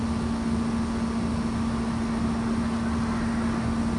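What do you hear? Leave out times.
Steady hum of an outdoor air-conditioning condenser unit running.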